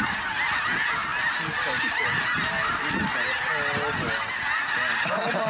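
A large flock of snow geese calling: a dense chorus of many overlapping high honks, growing louder near the end.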